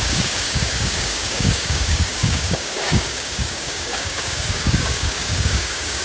Sound of wind and bamboo trees recorded with my phone.
trees, wind